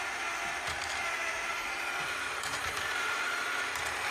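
Tomy Thomas' Race on the Rails toy train set running: a steady mechanical whir, with a few light plastic clicks as the small engines move along the ramp and track.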